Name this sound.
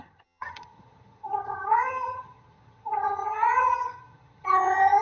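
cat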